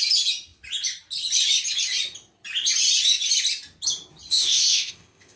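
Parrot nestlings begging with raspy, hissing chirrs while a parent feeds them food brought up from her crop. The calls come in about four bursts of up to a second each, with short pauses between.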